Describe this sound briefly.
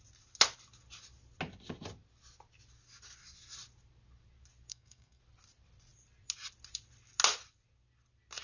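A rolled card-game playmat being handled and unrolled on a table: scattered short rustles, scrapes and soft knocks, with quiet gaps between them.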